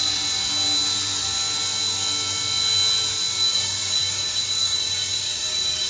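XK K127 micro RC helicopter in flight, its electric motors and spinning rotors giving a steady high-pitched whine.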